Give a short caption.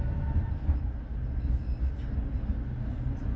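Tram running along street track, heard from inside: a steady low rumble of wheels and running gear.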